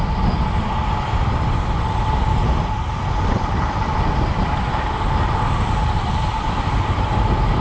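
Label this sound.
wind noise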